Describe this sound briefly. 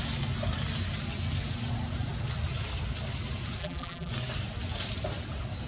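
Outdoor ambience.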